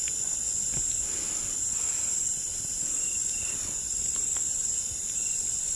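Steady high-pitched chorus of night insects, crickets among them, with a few faint clicks.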